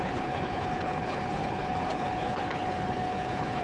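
Steady onboard machinery noise inside a Sturgeon-class nuclear submarine's control room: an even rumble and hiss with a constant high hum, broken by a few faint clicks.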